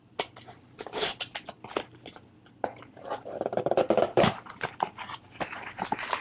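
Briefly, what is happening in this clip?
Packaging of a sealed hockey card box being torn and crinkled open by hand.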